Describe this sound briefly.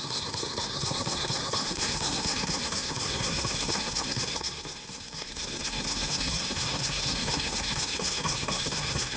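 Homemade single-cylinder steam engine with a copper-pipe cylinder running fast, its piston driving a flywheel: a steady rapid chuffing clatter with steam hissing.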